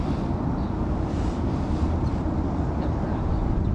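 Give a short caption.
Wind buffeting the microphone: a loud, unsteady low rumble.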